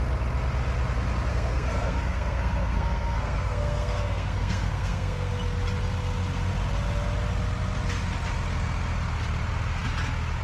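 Diesel farm tractors running hard under load, pulling soil-filled land levelers through loose sandy earth: a heavy, steady engine drone.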